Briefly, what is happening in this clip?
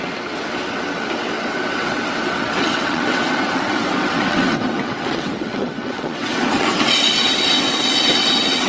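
Freight train of covered wagons hauled by an SNCF BB 26000 'Sybic' electric locomotive rolling past, growing louder as it approaches.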